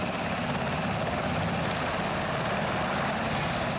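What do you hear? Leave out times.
UH-60 Black Hawk helicopter running on the ground, its twin T700 turboshaft engines turning the main rotor, giving a loud, steady turbine rush and whine that does not change.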